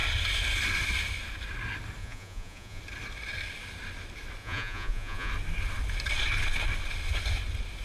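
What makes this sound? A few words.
skis on snow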